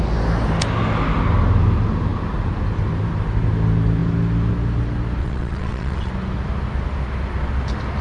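A car's engine running steadily on the road close by, a low hum that swells slightly and eases off. A single sharp click sounds about half a second in.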